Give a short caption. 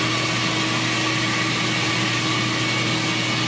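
Cylinder-head flow bench running steadily with a hum and whine, pulling air through a port of a Chrysler 318 casting #302 head at a steady test pressure while the flow is read.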